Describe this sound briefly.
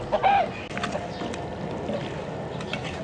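A rooster calling.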